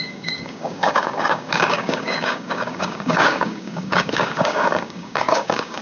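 Clear plastic box clattering and scraping on a wooden floor as a rabbit pushes into it with its nose after vegetables: irregular clicks and knocks starting about a second in, the sharpest one near the middle.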